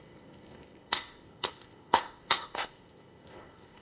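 A spoon knocking and scraping against a plastic mixing bowl while stirring seasoned raw fish pieces: about five short, sharp clacks, irregularly spaced, between one and three seconds in.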